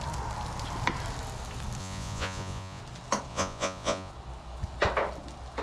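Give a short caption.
A spoon stirring ground beef into a stockpot of soup stock, scraping and knocking against the pot.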